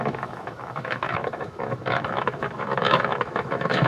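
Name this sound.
cement mixer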